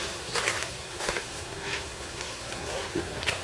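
Footsteps at an even walking pace, about six steps over a steady low rumble.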